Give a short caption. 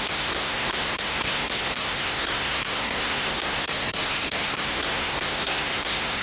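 Steady FM receiver static from a software-defined radio demodulating wideband FM: a plain hiss, stronger in the highs, with no station audio coming through, the fault the owner cannot work out.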